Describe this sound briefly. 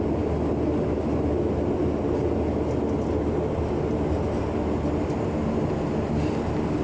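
Saab 2000's Rolls-Royce AE 2100A turboprop engines and six-blade propellers running while the airliner taxis, heard inside the cabin as a steady low drone and hum.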